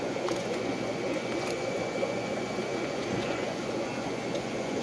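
Steady bubbling and churning of aquarium water from the tanks' aeration and filtration, with a few faint ticks.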